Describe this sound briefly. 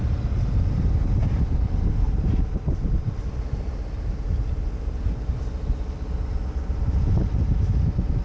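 Wind buffeting the microphone aboard a sailing yacht at sea, a loud, uneven low rumble.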